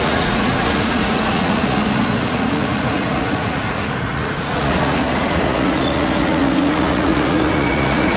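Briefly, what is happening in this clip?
Komatsu HD785-7 haul truck's twelve-cylinder diesel engine running as the loaded truck drives past, growing louder as it approaches.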